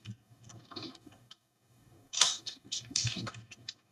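Typing on a computer keyboard: faint, scattered keystrokes, with a quicker, louder run of key clicks past the middle.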